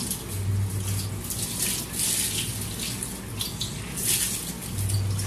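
Crisp toasted bread being handled: a series of short, irregular crackling rasps over a low hum.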